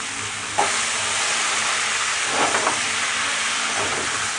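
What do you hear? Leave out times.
Sliced onions frying in hot oil in a metal kadai, a steady sizzle.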